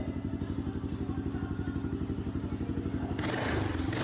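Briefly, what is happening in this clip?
Small motorcycle engine running steadily as the bike rides the sloped wooden track of a wall-of-death drum, swelling louder several times, with thumps from the wooden boards.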